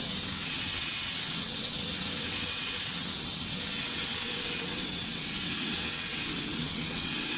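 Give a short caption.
Abrasive belt sanding machine grinding a spinning stainless steel barrel to a sun-ray finish.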